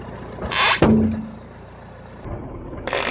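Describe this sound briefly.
A balloon and a crunchy object being crushed under a slowly rolling car tyre.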